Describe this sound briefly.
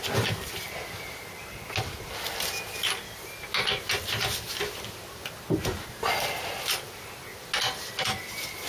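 Socket ratchet clicking and steel tools clinking in irregular runs of sharp clicks as the engine's cylinder head bolts are undone.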